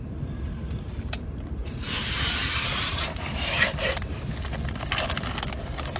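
A cardboard corn starch box and its inner paper bag rustling and scraping as they are handled at the mouth. A sharp click comes a little under one and a half seconds in, and the longest, loudest rustle follows just after it.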